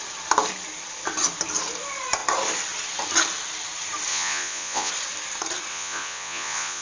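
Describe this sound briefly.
Mutton pieces and eggs sizzling in a metal kadai while a steel spatula stirs them, scraping and clinking against the pan at irregular moments over a steady frying hiss.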